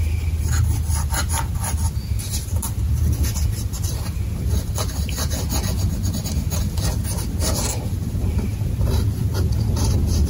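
Pencil scratching on cardboard in short, irregular strokes, sketching out a template. A low steady hum runs underneath.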